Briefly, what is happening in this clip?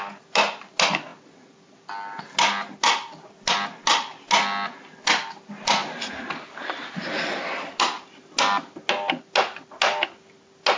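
Twin-coil solenoid point motors on a model railway throwing the points back and forth.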